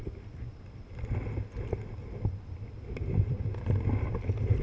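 Choppy water sloshing around a wading angler, with wind buffeting the microphone as a low rumble. From about a second in, irregular splashing grows louder as the hooked snook is drawn in to the surface.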